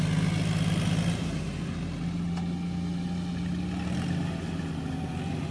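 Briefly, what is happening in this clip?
A tractor's diesel engine running under load while it pulls a rotary tiller through a muddy paddy field.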